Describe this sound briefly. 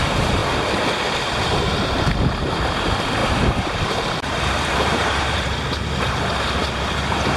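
Sea waves washing on a beach, with wind buffeting the microphone in gusts.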